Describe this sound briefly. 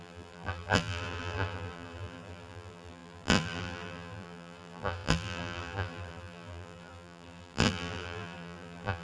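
Aerial firework shells bursting in the sky one after another.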